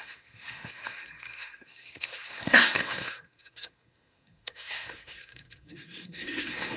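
Handling noise: a book's paper page and the recording phone rustling and bumping against the microphone, with scattered scrapes and one louder rustle about two and a half seconds in. A faint low hum joins in the second half.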